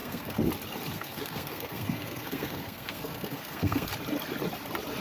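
Sea water sloshing and trickling around a small boat's hull and a net of fish hauled alongside, with a couple of sharp knocks from handling.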